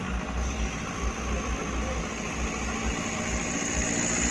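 Diesel engines of customised cargo trucks running at low speed while the trucks manoeuvre, a steady low hum with irregular low thumps. A faint high whine grows stronger near the end.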